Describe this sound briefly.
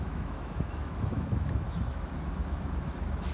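A diesel-hauled Long Island Rail Road train standing at the platform: a steady, deep diesel drone with a low hum.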